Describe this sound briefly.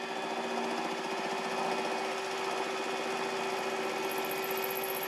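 Milling machine spindle running steadily while an end mill cuts into a thick-walled aluminium tube.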